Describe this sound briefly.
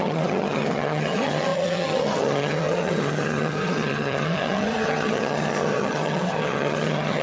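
Several 15 hp outboard motors on small racing boats running at high revs, their pitches rising and falling and overlapping.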